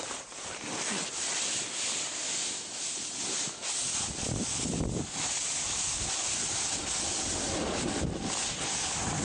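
Snowboard sliding and scraping over snow, with wind buffeting the camera's microphone; the scraping gets heavier and more uneven about halfway through.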